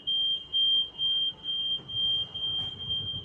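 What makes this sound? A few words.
light-rail train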